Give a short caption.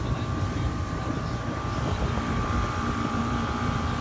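A boat's outboard motors running steadily under way, with a steady whine over the engine drone. Wind buffets the microphone.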